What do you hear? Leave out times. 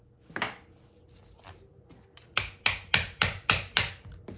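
Light hammer taps on a steel wedge tool set in a Jacobs drill chuck, driving out its Morse taper adapter.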